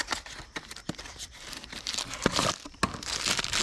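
A small cardboard parts box being opened by hand and the plastic bag inside pulled out, with irregular crinkling and rustling that gets busier in the second half.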